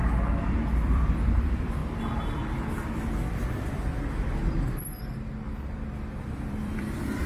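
Street traffic: a motor vehicle's engine running close by with a steady low hum, dropping away suddenly about four and a half seconds in.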